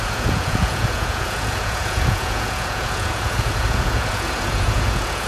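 Steady, uneven low rumble of construction-site machinery and wind, with one short sharp knock near the end.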